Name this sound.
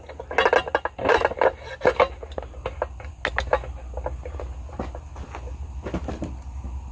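hand tools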